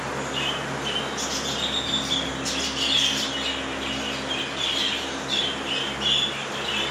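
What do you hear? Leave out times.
Many budgerigars chirping and chattering continuously in short, overlapping calls, over a steady low hum.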